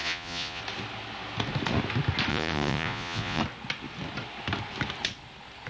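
Handling noise from a handheld camcorder being moved and set down toward a notebook on a desk: a run of irregular clicks, knocks and rustles, busiest in the middle. A last sharp click comes near the end, and it quiets after that.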